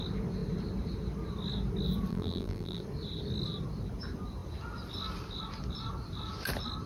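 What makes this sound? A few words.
cricket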